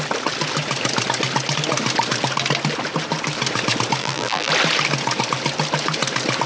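A boat's motor running steadily, with a low hum and an even, rapid pulse of about seven beats a second. A short rush of noise comes about four seconds in.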